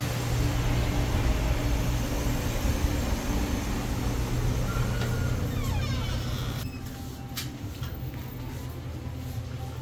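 A steady low machine hum, loud at first, that drops away about six and a half seconds in to a quieter background with a few sharp clicks.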